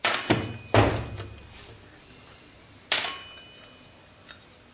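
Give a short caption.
Cordless impact driver hammering in several short bursts.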